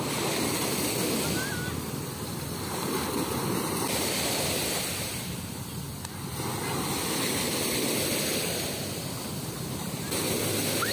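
Ocean surf: waves breaking and washing up the beach, rising and falling in swells every three or four seconds.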